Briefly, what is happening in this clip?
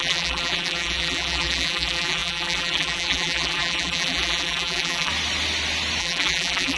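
Large band sawmill running steadily, a constant machine hum with a hiss above it and no change in load.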